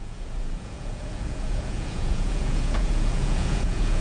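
A steady low rumbling noise, like traffic or machinery, that slowly grows louder, with a faint click about three seconds in.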